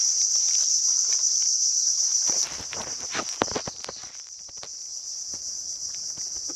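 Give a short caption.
A steady, high-pitched chorus of insects buzzing without a break.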